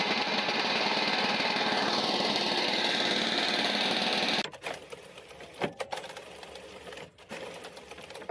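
Brick-paving machine running with a loud, dense, fast rattle as bricks clatter down its steel chute. About four seconds in it stops abruptly, and a quieter stretch follows with a few separate sharp clacks.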